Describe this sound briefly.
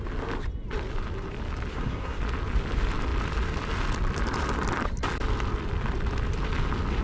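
Heavy wind buffeting on the microphone and tyre rumble from a Veteran Patton electric unicycle riding fast over a dirt trail.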